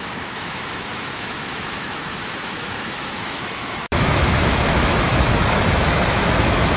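Rushing mountain-river rapids, a steady even hiss of white water. A little past three and a half seconds in it cuts off abruptly and is replaced by the louder, deeper rushing of a large horseshoe-shaped waterfall.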